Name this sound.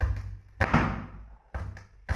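thud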